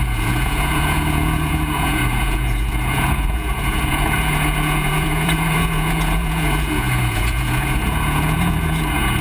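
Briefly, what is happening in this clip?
ATV engine running while riding a trail.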